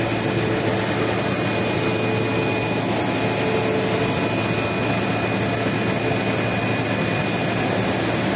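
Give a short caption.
Yuan Lung YL-15302-R+B CNC woodworking router running: a loud, steady rushing machine noise with a constant thin high whine over it.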